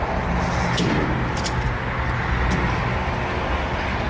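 Petrol pump dispensing fuel into a car: a steady low hum, with one sharp knock about a second in and a few faint clicks after it.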